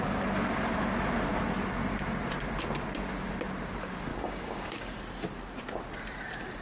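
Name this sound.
VHS cassette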